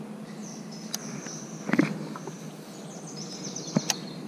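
Handling of a baitcasting rod and reel during a retrieve: a thump about two seconds in and two sharp clicks near the end, over outdoor ambience with faint high chirping.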